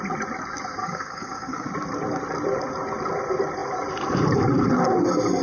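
Underwater sound of scuba regulators: a steady watery hiss, then a diver's exhaled bubbles rushing out loudly for about a second and a half near the end.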